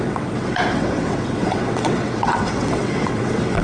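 A few faint, light clicks of a small glass beaker and silicone spatula knocking against a plastic mixing bowl as colourant is poured into soap batter, the sharpest about a second in, with a soft thump near the end.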